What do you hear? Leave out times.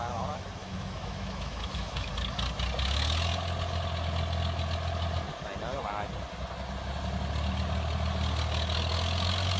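Diesel engines of a Kubota DC70 combine harvester and a small tracked rice-hauling tractor running steadily.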